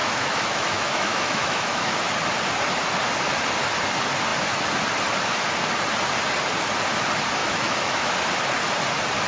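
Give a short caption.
Shallow stream running over rocks: a steady, even rush of water.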